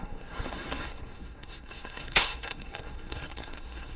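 Powdery reformed gym chalk crunching and crackling as it is pressed and crushed, with one louder, sharper crunch a little past halfway.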